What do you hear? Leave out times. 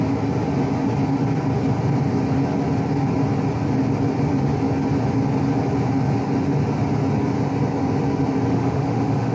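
A steady low hum that does not change, with a faint hiss above it.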